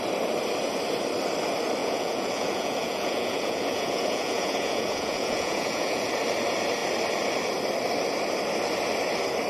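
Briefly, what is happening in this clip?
Gas torch burning steadily with a constant, even noise, its flame played on a crucible to melt silver powder with borax.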